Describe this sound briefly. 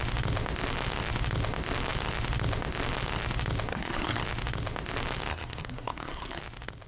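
Steady hiss with scattered sharp crackles and a low hum underneath, like record static or rain noise.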